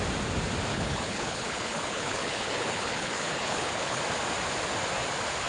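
Big whitewater rapid rushing steadily, river water crashing over and around boulders as an even, unbroken hiss.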